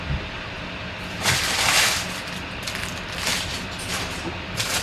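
Crinkling rustle of empty trading-card pack wrappers being handled and cleared off a table: one longer rustle about one and a half seconds in, then a few short ones.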